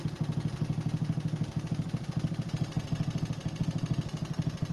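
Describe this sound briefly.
Honda Supra X single-cylinder four-stroke engine idling steadily with a rough, noisy mechanical clatter. The mechanic thinks it could come from the cylinder head, where a wrong valve clearance, a worn camshaft or a slack cam chain is typical, or from the cylinder block.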